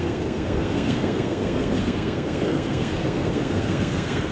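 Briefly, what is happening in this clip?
Double-stack intermodal freight cars rolling past close by.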